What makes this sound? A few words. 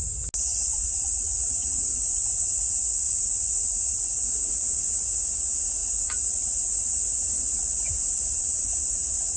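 cricket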